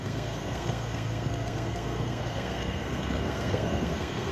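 Motorcycle engine running steadily at low speed, a constant low hum under road noise.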